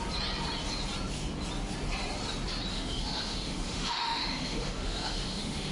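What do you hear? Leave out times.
Water from a garden hose spraying onto a bull's back and splashing onto the wet floor, a steady hiss, with small birds chirping throughout.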